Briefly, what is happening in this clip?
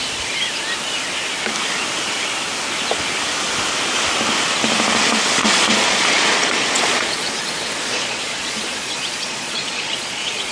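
Dawn chorus of songbirds.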